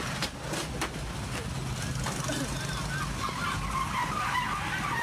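Street traffic recorded on a phone: motorcycle and car engines running close by in a loud, noisy rumble, with people's voices rising over it in the middle. The sound cuts off abruptly near the end.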